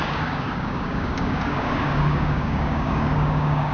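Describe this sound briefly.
Road traffic: motor vehicles running and passing.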